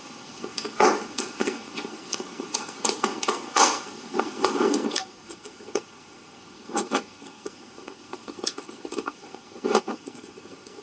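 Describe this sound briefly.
Hand assembly of a small 3D-printed PLA engine: plastic parts clicking and knocking together.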